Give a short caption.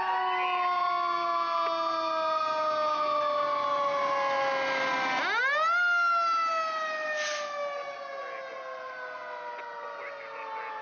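Fire engine siren on a 2024 Pierce Enforcer pumper, wailing as the truck responds.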